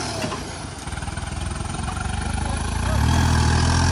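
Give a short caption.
Swaraj 855 FE tractor's three-cylinder diesel engine running hard under load while it drags disc harrows through wet soil.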